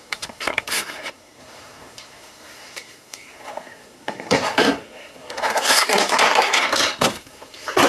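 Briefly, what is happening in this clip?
Stiff clear plastic packaging crinkling and clattering as it is handled, with many sharp clicks and knocks.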